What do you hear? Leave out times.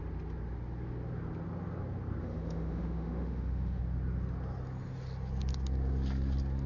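Distant drone of a Douglas DC-3 (C-47A) flying past, from its two Pratt & Whitney R-1830 Twin Wasp radial engines.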